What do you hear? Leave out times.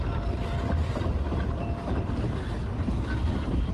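Narrow-gauge steam locomotive hauling wooden passenger carriages, drawing nearer and running past, with wheels clicking over the rail joints.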